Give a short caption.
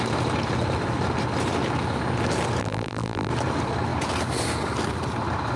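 Heavy diesel truck engine idling steadily.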